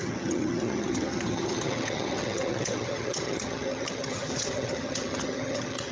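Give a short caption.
A pin pricking holes through a paper pattern laid on cloth, perforating the design along its traced lines for stamping.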